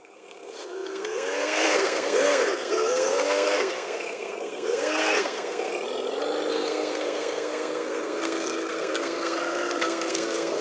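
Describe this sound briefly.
On-board engine sound module of a 1:10 Tamiya Unimog RC truck playing a simulated truck engine.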